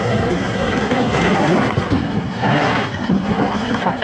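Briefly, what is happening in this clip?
SANY hydraulic excavator's diesel engine running steadily under load, with the steel bucket scraping and clattering through broken quarry stone and frequent knocks of rock on rock and metal.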